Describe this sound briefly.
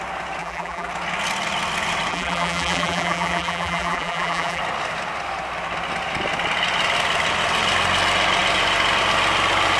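Class 42 Warship diesel-hydraulic locomotive's twin Maybach diesel engines running as it draws slowly alongside a platform, growing louder in steps as it nears.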